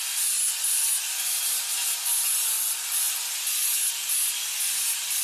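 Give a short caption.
Electric angle grinder fitted with a sanding disc, running against a wooden plank as it sands the wood around drilled holes. Its motor whine dips and recovers in pitch as the disc is pressed into the wood.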